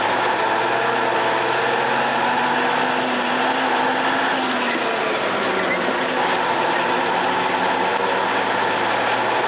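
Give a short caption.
MAZ snowplow truck's diesel engine heard from inside the cab, running steadily under a constant mechanical rattle.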